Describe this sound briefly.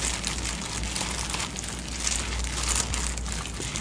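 Thin plastic crinkling and rustling as it is handled, a run of small irregular crackles throughout.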